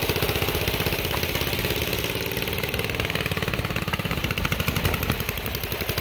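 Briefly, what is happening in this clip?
Small single-cylinder engine running under way, a steady rapid putter whose pitch drifts up and down a little with the throttle.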